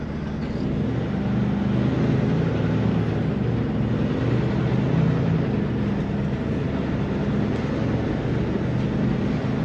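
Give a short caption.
Kenworth truck's diesel engine running under way, heard inside the cab with road noise.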